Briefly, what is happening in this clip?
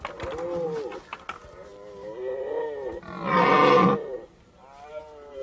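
Red deer stags roaring during the rut: several roars in a row.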